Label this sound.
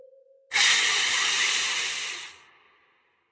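hiss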